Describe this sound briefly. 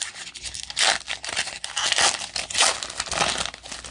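Foil wrapper of a 2019 Diamond Kings trading-card hobby pack being torn open and crumpled by hand: a long run of crinkling with sharp crackles and rips.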